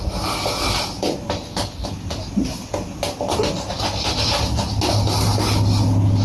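Shaving brush working lime shaving cream lather over a stubbled face: soft, wet scratchy swishing with irregular small clicks. A faint low hum sits underneath from about four and a half seconds in.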